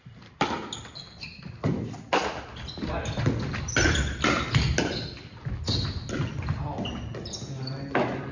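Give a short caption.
Pickleball rally: sharp, irregular knocks of paddles hitting the plastic ball and the ball bouncing on a hardwood gym floor.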